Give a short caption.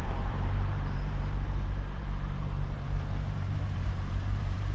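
Street traffic: cars passing on a cobbled road, under a steady low rumble.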